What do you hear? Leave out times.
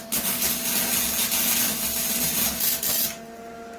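Lincoln Electric welder's arc crackling and sizzling in two welds.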